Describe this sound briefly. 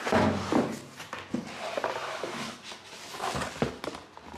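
Cardboard shipping box being turned over and lifted off a NAS packed in foam blocks.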